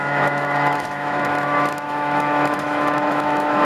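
Engine of a Volkswagen Mk2 Jetta rally car, heard from inside the cabin, holding a steady high note under load with scattered clicks from the stage road. The note drops suddenly at the end.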